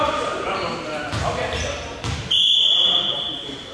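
Players' voices calling across a sports hall, with two thuds of a ball bounced on the court floor, then halfway through a referee's whistle blows one long steady blast that fades off near the end. The blast is the loudest sound.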